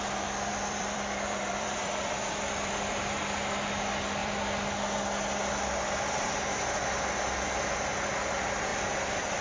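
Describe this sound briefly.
Pressure washer running with the trigger held, spraying through a foam cannon: a loud, steady hiss of foam spray over a constant hum from the machine.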